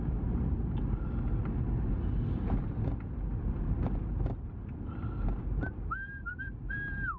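Van driving on the road, heard from inside the cab: a steady low rumble of engine and tyres with a few light knocks. Near the end a high whistling sound comes in as a few held notes, the last one sliding down.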